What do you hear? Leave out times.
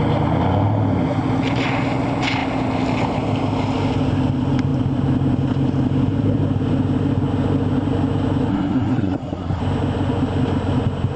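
Ford F-150's 4.6L V8 through an SLP Loudmouth exhaust, revved up and down over and over while the truck spins donuts, with tyres hissing on wet pavement.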